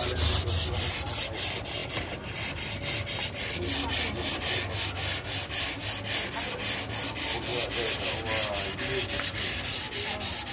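Dry hand sanding of body filler on a car door panel: sandpaper rubbed back and forth by hand in rapid, even strokes, each stroke a rasping hiss.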